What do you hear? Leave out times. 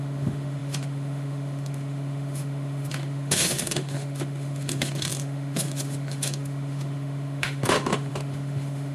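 A thin metal pry tool and plastic opening picks scraping and clicking against the edge of a Sony Xperia Z2 Tablet's cracked display glass as it is levered up off its adhesive. The sounds come in scattered bursts.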